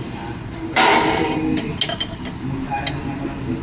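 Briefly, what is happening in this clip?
Small metal clicks and clinks of a socket and extension being worked against the bolts of a clutch pressure plate while the clutch disc is centred.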